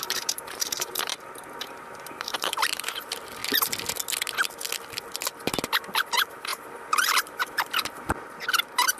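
Hands working on a small mower engine: scattered clicks and taps of metal and plastic parts, with several short squeaks.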